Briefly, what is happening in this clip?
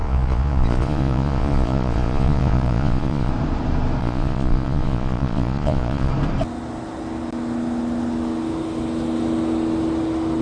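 Box truck on the move: a loud, steady engine and road rumble with a few sharp clicks.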